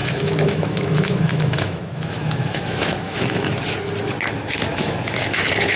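Thin clear plastic bag and paper crinkling and rustling in the hands as a small handmade paper packet is unwrapped, with irregular crackles and one sharper crackle about halfway through.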